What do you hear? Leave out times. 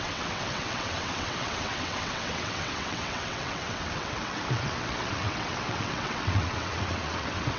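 Steady rushing of a mountain stream in the valley below, with a few soft low thumps of footsteps on a snow-covered suspension bridge.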